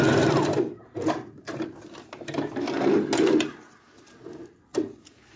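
Electric domestic sewing machine stitching a zipper seam, finishing with a back-tack, then stopping about half a second in. After that come a few short bursts of noise and clicks as the fabric and thread are handled and pulled out from under the presser foot.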